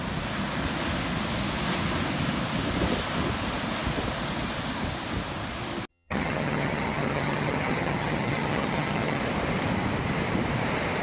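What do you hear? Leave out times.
Ocean surf: waves breaking and washing in as a steady rushing noise.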